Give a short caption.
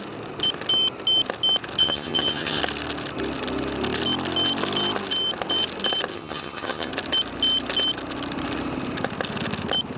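Road and engine noise inside a moving car.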